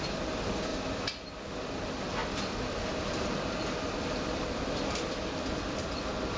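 Steady, loud din of sawdust briquette presses and feed conveyors running together, with scattered metallic clicks and knocks.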